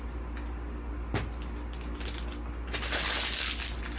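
Trading cards in plastic sleeves and rigid toploaders being handled and set down on a table: a single sharp tap a little over a second in, then about a second of plastic rustling and clatter near the end, over a steady low hum.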